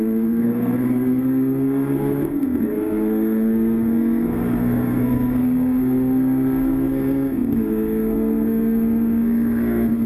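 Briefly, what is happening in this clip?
Classic Mini's four-cylinder BMC A-series race engine, heard from inside the cabin at full throttle.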